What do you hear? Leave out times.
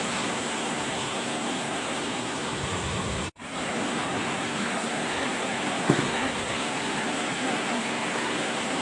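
Shallow rocky stream rushing over stones and gravel in a steady, even rush of water.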